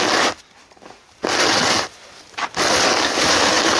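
Snow shovel scraping and crunching through snow as it is dragged along in spurts, in three spells with short pauses between them.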